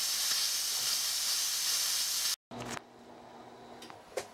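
Compressed air hissing steadily out of a kitchen faucet as the water lines are blown out for winterizing, showing that no water is left in the line. The hiss cuts off abruptly about two and a half seconds in, leaving faint room noise and a light knock near the end.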